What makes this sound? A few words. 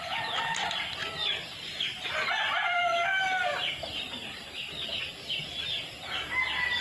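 rooster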